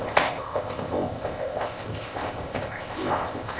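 Room noise as a press conference breaks up: scattered knocks and clatter of people moving and handling things, with faint voices murmuring in the background.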